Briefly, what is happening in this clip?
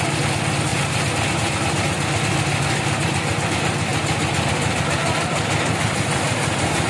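Band sawmill running, a loud steady machine drone that carries on throughout and shifts slightly in pitch a few times as a log is fed past the blade.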